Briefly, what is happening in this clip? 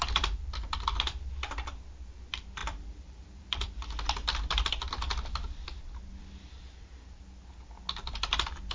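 Typing on a computer keyboard: runs of quick keystrokes with brief pauses between words and items, over a low steady hum.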